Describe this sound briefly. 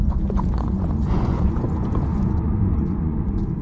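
Several horses' hooves clip-clopping at a walk on hard ground: a dense, irregular patter of hoof strikes over a low rumble.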